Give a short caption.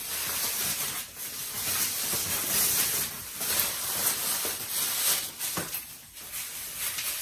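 Soft white protective wrapping being pulled and unwound off a wooden armchair: irregular rustling and crinkling, with two louder rustles late on.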